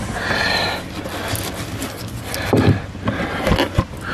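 Handling noise as a cable is worked through a boat cabin's headliner panel: soft rustling, then three light knocks in the second half.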